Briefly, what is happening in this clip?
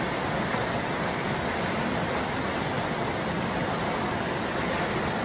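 Steady rushing of whitewater at the Eisbach standing river wave, fast river water breaking and churning.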